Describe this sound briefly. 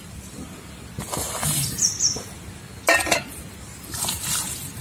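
Hand squeezing and kneading raw pork pieces with spice powder in an aluminium bowl, a wet squelching in short bursts.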